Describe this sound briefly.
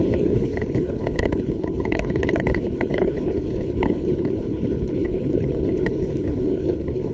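Triumph Tiger 1200's three-cylinder engine running at low revs as the motorcycle rolls slowly down a rough gravel track.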